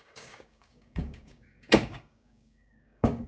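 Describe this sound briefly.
Plastic personal-blender cup being handled on its motor base.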